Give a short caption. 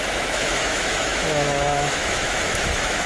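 Steady hiss throughout.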